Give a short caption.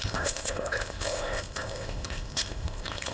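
Crisp papad being crunched and chewed with rice, along with crackles of the papad being broken up by hand on the plate: many sharp, irregular crunches.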